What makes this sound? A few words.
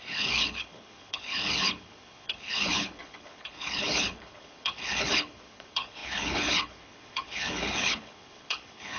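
metal file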